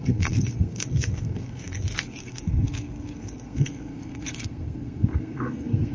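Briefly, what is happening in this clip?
Plastic shrink wrap crinkling and crackling as it is pulled off a hair-mask jar by hand.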